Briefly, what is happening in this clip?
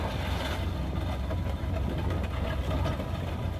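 Crawler-mounted drilling rig working: a loud, low, steady mechanical running that grows heavier and denser.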